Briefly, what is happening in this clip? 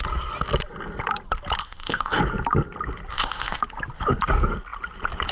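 Seawater sloshing and gurgling around a camera held at the surface as it dips in and out.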